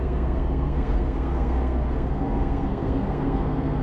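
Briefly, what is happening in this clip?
Kubota tractor's diesel engine running steadily, heard from inside the closed cab.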